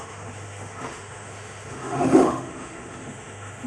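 Pork and carrots cooking in a wok, a low steady hiss, with one brief louder sound about two seconds in.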